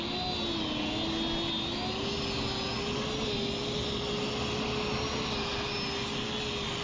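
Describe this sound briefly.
Handheld electric sanding tool running with its pad pressed against a spalted wood bowl turning on a lathe, its motor whine wavering and creeping up in pitch as the pressure changes.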